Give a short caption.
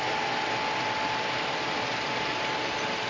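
Steady mechanical hum with a hiss, holding a constant tone and never changing.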